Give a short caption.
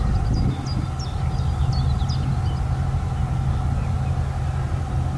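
Outdoor background.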